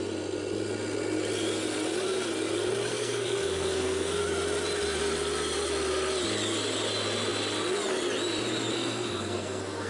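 Whine of small electric RC motors and geartrains, wavering in pitch, during a winch-style recovery of a 1/10 scale Redcat Gen8 truck from the water.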